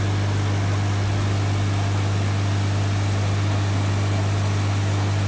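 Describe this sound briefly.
Aquarium pump equipment humming steadily at one low pitch, with fainter overtones and an even hiss over it.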